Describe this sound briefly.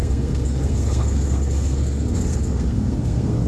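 Twin turboprop engines of an ATR airliner at takeoff power during the takeoff roll, heard inside the passenger cabin as a loud, steady, low drone.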